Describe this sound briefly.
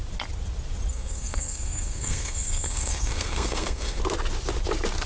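Handling noise of packing gear: rustling and crinkling of cloth and a nylon backpack.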